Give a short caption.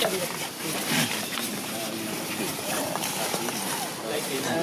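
Indistinct voices of people talking, with scattered sharp clicks and rustles.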